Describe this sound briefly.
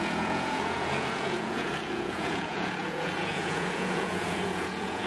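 Engines of several old street cars racing around a paved oval in a demolition race, blending into one steady mix of engine noise.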